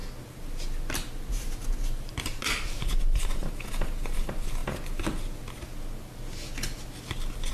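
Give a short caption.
Stiff cardstock football trading cards thumbed through by hand: faint, irregular flicks and slides as cards are pushed off the stack one after another.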